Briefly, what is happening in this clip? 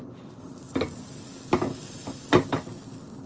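Butter sizzling and foaming as it melts in a hot cast-iron skillet.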